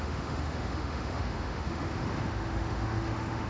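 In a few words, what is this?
traffic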